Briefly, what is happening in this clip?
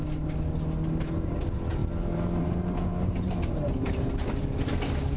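Rally car engine heard from inside the cabin on a gravel stage, revving up and dropping back over and over as the driver accelerates, shifts and brakes, with gravel rattling against the car's underside.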